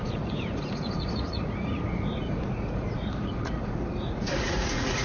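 Small birds chirping faintly over a steady outdoor background. About four and a half seconds in, the background gets louder, with a few sharp clicks.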